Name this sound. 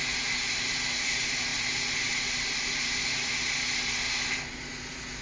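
hot air station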